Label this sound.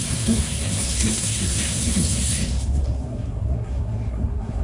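water tap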